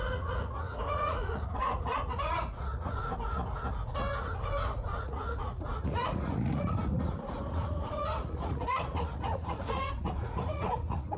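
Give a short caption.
Hens clucking in a run of short, repeated calls, with a few louder ones scattered through.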